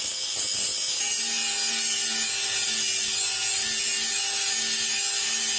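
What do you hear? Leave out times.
Angle grinder with a flap disc grinding a forged iron spearhead: a steady, loud hiss.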